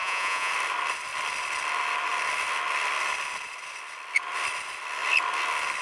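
Lathe tool cutting into the face of a spinning brass disc, a steady scraping hiss of the cut, with two short sharp ticks near the end.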